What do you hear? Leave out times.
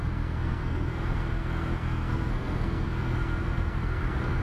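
Ducati Monster 1200S's L-twin engine with its stock exhaust, under way.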